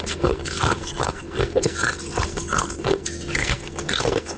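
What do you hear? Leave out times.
Thin sheets of clear ice being bitten and chewed close to the microphone: rapid, continuous crunching and cracking. A steady hum runs underneath.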